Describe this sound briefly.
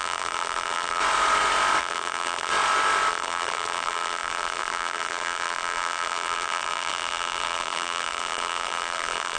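50-year-old Johnson 2 HP Seahorse two-stroke outboard running steadily at cruising throttle, a steady high-pitched whine.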